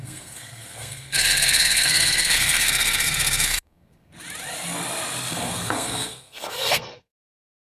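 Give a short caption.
Small electric LEGO Power Functions motors and red knock-off copies whirring through plastic gears in several separate runs.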